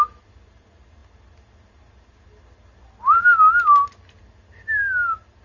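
A person whistling three short phrases: a brief steady note just at the start, a wavering one about two and a half seconds in, and a short falling glide near the end.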